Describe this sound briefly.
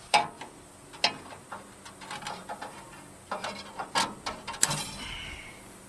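Steel baling wire being cut with diagonal wire cutters.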